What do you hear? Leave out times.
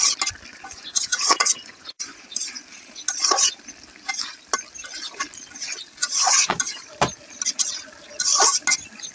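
Spatula stirring fig-and-potato curry in a karai, making irregular scrapes and clinks against the pan.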